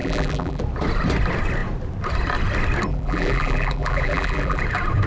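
Water washing against the hull of a small boat at sea, with a few light clicks and knocks.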